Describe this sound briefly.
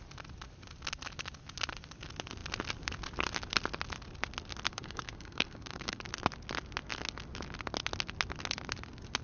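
Log campfire crackling and popping steadily, many sharp irregular snaps, over a low rumble of gusting wind.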